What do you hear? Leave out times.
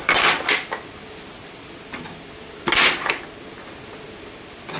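Hard plastic model-building parts set down one by one on a board, giving short sharp clicks and clacks.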